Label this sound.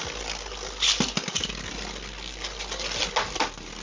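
spinning top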